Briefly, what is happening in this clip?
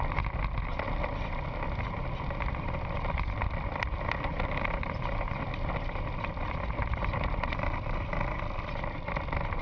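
Off-road vehicle's engine running steadily as it drives over sandy dirt trails, heard from a hood-mounted camera, with a few light knocks along the way.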